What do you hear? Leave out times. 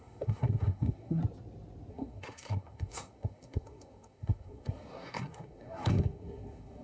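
Scattered light clicks, taps and knocks of a capsule coffee machine being handled: its capsule lever lifted and shut and a small ceramic cup set on the drip tray under the spout.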